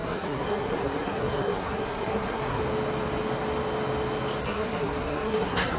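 Steady hum and whir of elevator machine-room equipment, with one constant mid-pitched hum note, while the traction machine stands idle waiting for a call; a sharp click comes right at the end.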